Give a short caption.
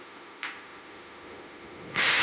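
Clear plastic wrap crinkling and crackling in irregular bursts as it is peeled off a new stretched canvas.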